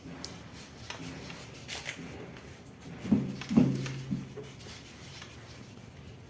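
Electrostatic duster head on a wooden broom handle rubbing and bumping against a ceiling corner: light brushing, then two louder knocks about three seconds in, the second leaving a short low ring.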